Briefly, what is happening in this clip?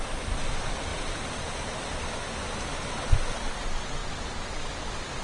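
Creek water rushing over small rock cascades, a steady rush with a few brief low thumps.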